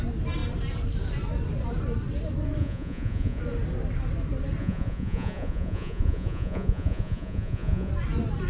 Klaipėda, Lithuania, waiting for the ferry